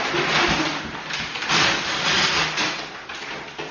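Gift wrapping paper being torn and pulled off a wrapped toy kitchen in several ripping, crinkling pulls.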